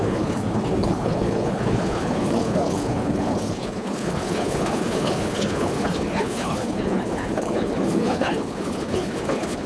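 Steady low drone of a sportfishing boat's engines idling, with wind buffeting the microphone.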